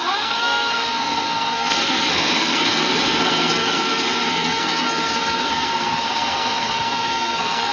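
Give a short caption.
Milling machine spindle starting up with a rising whine that settles into a steady tone.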